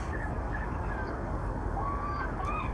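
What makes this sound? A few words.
bird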